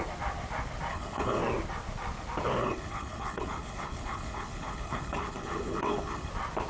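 Coonhound panting fast and hard at a caged raccoon, with breathy sniffs and several sharp clicks. The loudest click comes about six seconds in.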